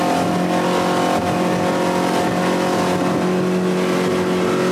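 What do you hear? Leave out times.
Yamaha outboard motor running a boat at planing speed.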